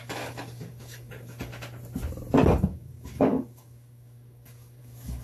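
Handling noises at a wooden workbench as objects are set down and a rubber-soled athletic shoe is picked up, with two short loud scuffs or squeaks about two and a half and three and a half seconds in, over a steady low hum.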